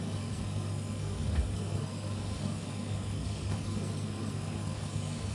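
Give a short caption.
Pink Numatic Hetty cylinder vacuum cleaner running steadily as its floor tool is worked over carpet, a constant motor hum with airy suction noise.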